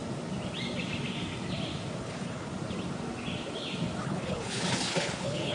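Small birds chirping faintly and intermittently, with a brief rustling hiss about four seconds in.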